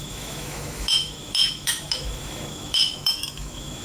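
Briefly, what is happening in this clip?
Metal spoon clinking and scraping against a ceramic soup bowl.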